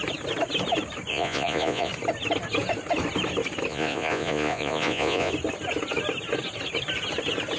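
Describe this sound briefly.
Young chicken chicks and quail in a mesh cage calling constantly: many overlapping short high peeps.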